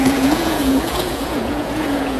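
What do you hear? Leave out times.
Thrasher RC jetboat's motor and jet pump running through a shallow creek.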